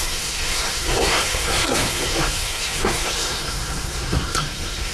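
Marinated chicken skewers sizzling on a hot gas grill grate, a steady hiss broken by a few sharp clicks of metal tongs against the skewers and grate.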